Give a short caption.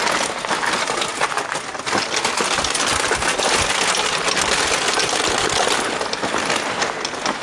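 Toy doll's pram rolling over cobblestones.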